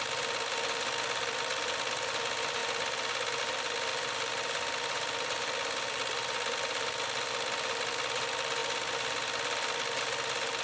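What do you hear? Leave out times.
Home-movie film projector running: a steady whirring clatter mixed with hiss and a constant whine that does not change.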